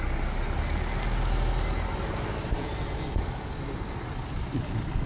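Steady low rumble of road traffic, a car passing close by, with two short knocks a little past the middle.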